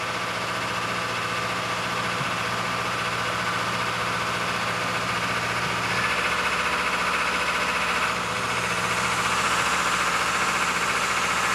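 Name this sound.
machinery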